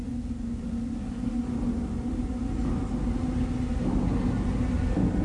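Low rumbling drone opening an industrial-metal track, fading in from silence and growing steadily louder, with a steady low tone held through it.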